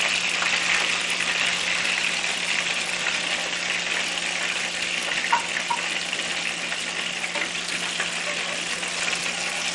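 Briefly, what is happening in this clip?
Chicken pieces frying in hot oil in a frying pan: a steady sizzling hiss that eases slightly over time, with a couple of light knocks of a wooden spoon against the pan, over a steady low hum.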